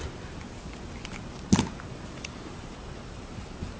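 Golden retriever puppy chewing on her teething rings: a few scattered sharp clicks and knocks of the toy in her mouth, the loudest a little under two seconds in.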